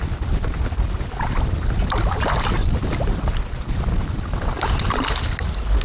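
A small hooked bass splashing at the water's surface beside a kayak as it is reeled in and lifted out, in two splashy spells about two and five seconds in. A low wind rumble on the microphone runs underneath.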